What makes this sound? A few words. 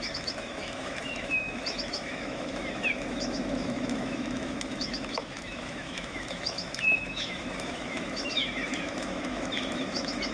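chirps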